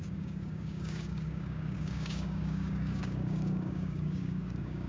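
A steady low hum, like a motor running, with a few light clicks and rustles over it; the hum swells a little just after the middle.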